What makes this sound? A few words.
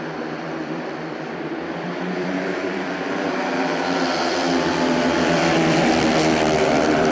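speedway motorcycle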